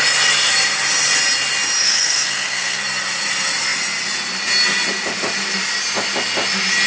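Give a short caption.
Makita handheld circular saw running under load as its blade rips lengthwise through a faceted wooden post, a steady high whine over the noise of the cut.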